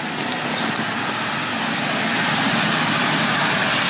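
Steady high-pitched trill of insects, over a broad hiss that grows a little louder toward the end.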